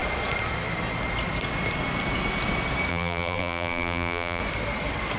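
Open-air ambience of a football game: steady traffic rumble from an elevated road, with distant voices of players calling now and then. A steady high-pitched whine runs underneath, and a single sharp knock comes about one and a half seconds in.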